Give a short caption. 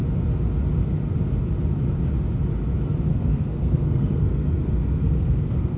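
Airbus A319's jet engines at taxi idle, heard from inside the cabin as a steady low rumble with a faint steady whine above it.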